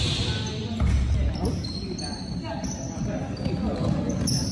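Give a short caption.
A basketball bouncing on a hardwood gym floor, with sneakers squeaking, while spectators and players talk and call out, all echoing in a large hall. The sounds come in bursts.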